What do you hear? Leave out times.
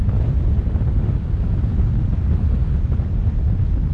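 Wind buffeting the microphone of a camera on a moving car: a steady low rumble with a fluttering texture.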